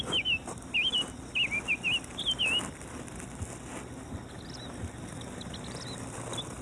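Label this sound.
bird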